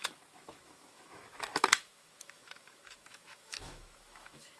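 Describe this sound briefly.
Clear plastic packaging tray and cardboard backing of a boxed doll being handled: scattered clicks, taps and crinkles.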